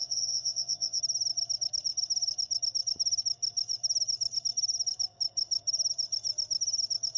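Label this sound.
cricket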